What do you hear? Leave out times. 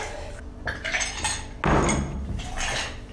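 Glasses and dishes clinking and being set down on a table: a string of short knocks and clatters.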